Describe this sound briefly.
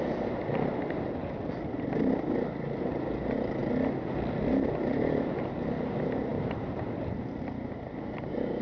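Off-road motorcycle engine running and revving up and down in pitch on a rough dirt and gravel ride, under heavy wind rush and rattling.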